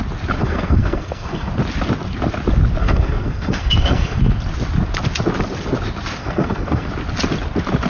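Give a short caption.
Wind rumbling on a portable camera's microphone, with handling noise and a few sharp knocks as the camera is carried along, and faint voices now and then.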